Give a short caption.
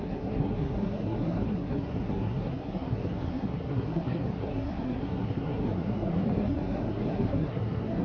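Steady road and wind noise of a car on the move: an even, dense rush, heaviest in the low range, with no engine note standing out.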